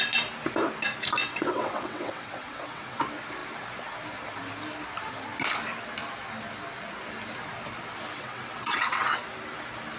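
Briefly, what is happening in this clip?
Metal spoon and fork clinking and scraping against ceramic plates while eating, in a few short clusters of clicks with gaps between them.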